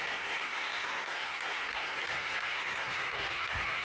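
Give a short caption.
Audience applauding.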